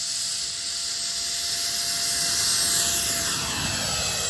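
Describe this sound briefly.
Electric ducted fan (ceflix500+ impeller on 12S LiPos) of a 1:3.5 scale Arcus model glider on takeoff and climb-out.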